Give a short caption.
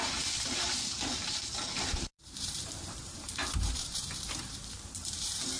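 Green and dried red chillies with coriander seeds sizzling as they fry in a little oil in a black iron kadai, with a slotted steel spatula scraping and clicking against the pan as they are stirred.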